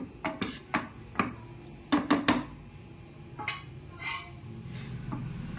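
Metal ladle stirring soup in a pressure cooker pot, clinking and knocking against the metal pot several times in quick succession in the first half, then twice more faintly.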